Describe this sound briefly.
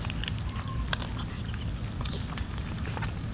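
A group of cats and kittens eating rice together: an irregular patter of small wet clicks and smacks from chewing and licking, over a steady low rumble.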